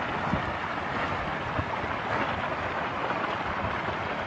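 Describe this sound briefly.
Steady churning splash of a dense school of fish thrashing at the water's surface as they feed.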